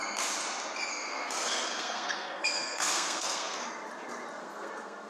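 Badminton rally: about five sharp racket strikes on the shuttlecock over several seconds, each with a short high ping and echo in a large hall. The hardest hit comes near the end.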